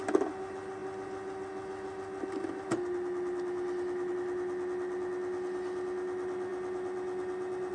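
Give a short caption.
Small electric pitching machine humming steadily.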